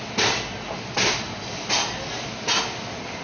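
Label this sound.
train wheels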